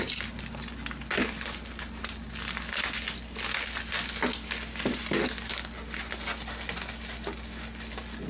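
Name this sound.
paper wrapping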